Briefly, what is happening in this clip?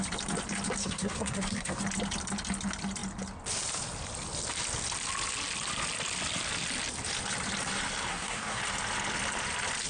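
Liquid pouring into containers in two stretches.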